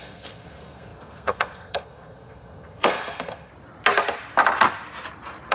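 Hard knocks and taps from a carbon fiber spoiler being handled on a car's trunk lid. A few light taps come first, then a loud knock about halfway, a quick run of knocks a second later, and a last tap near the end.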